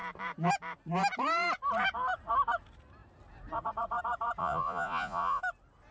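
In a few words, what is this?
goose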